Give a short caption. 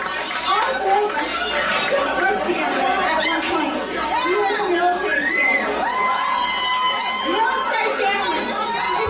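A crowd of many voices talking and calling out over one another, loud and continuous.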